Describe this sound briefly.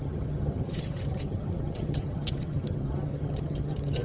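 Wet nylon fishing net being pulled apart by hand among duckweed and water plants: scattered small clicks, crackles and wet squishes at an irregular pace, over a steady low background rumble.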